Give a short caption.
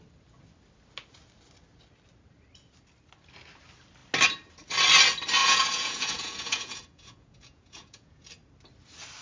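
A hydraulic floor jack being positioned and pumped on a concrete floor to raise a car, and steel jack stands set beneath it: irregular metal clicks and clanks.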